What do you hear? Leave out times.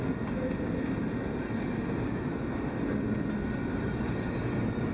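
Double-stack container well cars of a freight train rolling past at close range: a steady rumble of steel wheels on rail, with light clicks from the wheels.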